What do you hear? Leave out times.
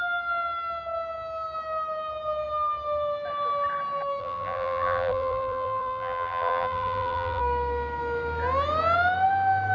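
Approaching fire truck's siren wailing.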